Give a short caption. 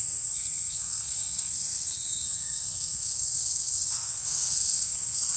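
Steady high-pitched drone of an insect chorus over a low rumble, with some patchy extra insect buzz in the later part.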